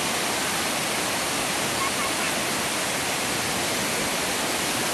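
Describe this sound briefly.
Water overflowing a dam spillway: a broad sheet of water pouring over a concrete weir and rushing down the chute in a steady, unbroken rush.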